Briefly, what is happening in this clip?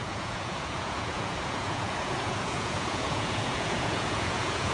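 Water pouring over a small weir: a steady rush that grows louder.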